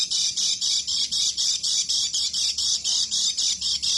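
Kecial kuning white-eye giving its harsh 'ngeker' chatter: a rapid, unbroken run of identical scratchy notes at about seven a second.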